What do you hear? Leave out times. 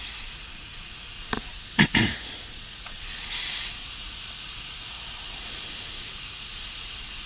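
Mouse clicks over a faint steady hiss.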